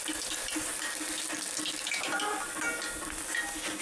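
Hot oil in a kadai sizzling and crackling around vermicelli-coated egg devils as they finish deep-frying, with many quick sharp pops.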